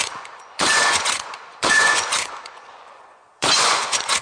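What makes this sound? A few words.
rifle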